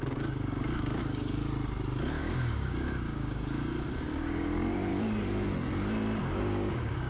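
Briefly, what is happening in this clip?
A mountain bike being ridden on a trail: steady wind rumble on the microphone over tyre noise, with scattered clatter and knocks from the bike on rough ground.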